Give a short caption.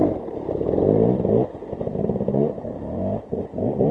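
Enduro dirt bike engines revving hard and easing off as the bikes climb a muddy, wet trail. The engine pitch rises and falls.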